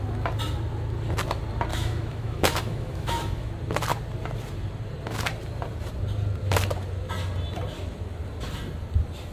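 Roti canai being worked on a stall's cooking surface: irregular sharp clacks and knocks, roughly one a second, the loudest about two and a half seconds in, over a steady low hum.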